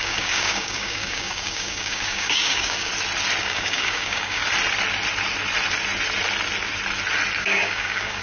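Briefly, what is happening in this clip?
Rice vermicelli with squid and tomato sizzling in a hot wok as it is stir-fried.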